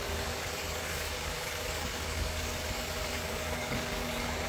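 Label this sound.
machine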